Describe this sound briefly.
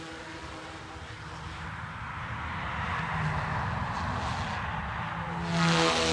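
OMPHOBBY M2 V2 micro electric RC helicopter in flight: a steady whine of its spinning rotors and motors. It swells louder.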